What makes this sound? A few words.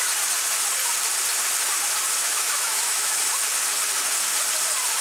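printing machinery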